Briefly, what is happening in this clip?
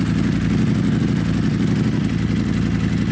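Ducati Panigale V4 Speciale's V4 engine idling through an Akrapovic full titanium exhaust.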